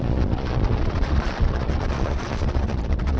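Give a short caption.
Wind buffeting the microphone on a moving motorboat, over the steady drone of its engine and rushing water from the wake.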